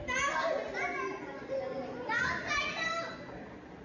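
Children's voices calling out and chattering in a gym hall, in two short bursts: one just after the start and one about two and a half seconds in.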